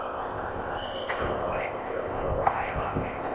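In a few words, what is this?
badminton rally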